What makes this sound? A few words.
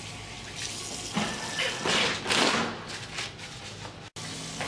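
woman's voice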